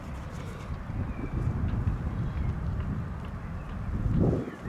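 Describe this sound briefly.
Gloved hands scraping and rustling through damp soil and grass, digging a coin out of a small hole.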